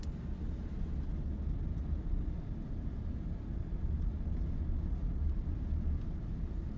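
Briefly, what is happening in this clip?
Car driving on a paved street, heard from inside the cabin.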